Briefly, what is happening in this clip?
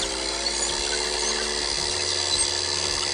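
Hand tractor (kuliglig) engine running steadily as it works a flooded rice paddy, its pitch wavering up and down with the load.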